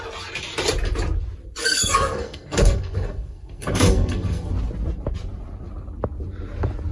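Doors of an old ZUD passenger lift: a door squeaks and shuts with two heavy clunks, the loudest about two and a half and four seconds in. A couple of faint clicks and a steady low hum follow.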